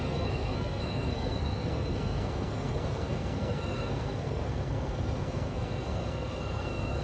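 Tracked snow groomer running steadily under load as its front blade pushes through deep snow: a dense engine and track noise with a faint steady high whine over it.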